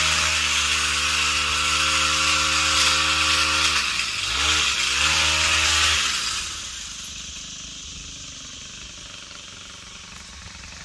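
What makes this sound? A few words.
yard tool engine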